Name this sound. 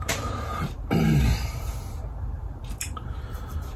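throat clearing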